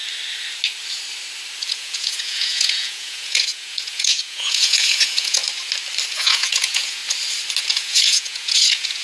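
A cardboard makeup-palette box being worked open by hand: rustling and scraping of card with many sharp clicks, and a few louder snaps about three and a half, four, eight and nine seconds in.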